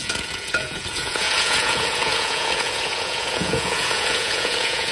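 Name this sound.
frying meat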